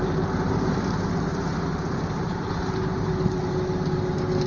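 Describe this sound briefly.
1967 Massey Ferguson 165 tractor engine running steadily under load, driving a PTO-powered rotary topper that cuts long grass. The drone fades gradually as the tractor moves away.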